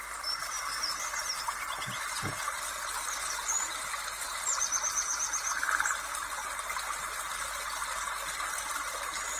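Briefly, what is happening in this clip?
Birdsong ambience with a steady insect-like chirring, the same chirping trills coming back several times.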